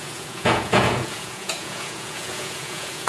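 Squash and chicken sizzling in a wok while a metal spatula stirs them. Two louder bursts come about a second in, and a few sharp clicks of the spatula against the pan follow later.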